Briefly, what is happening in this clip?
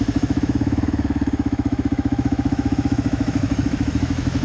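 Quad (ATV) engine running close by.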